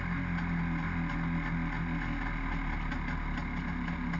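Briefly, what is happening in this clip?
Small sand rail's engine idling.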